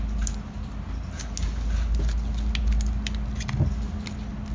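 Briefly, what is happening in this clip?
Irregular small clicks, crackles and rustles of hands handling a roll of black self-fusing rubber tape, peeling its release liner and wrapping the tape around a pen.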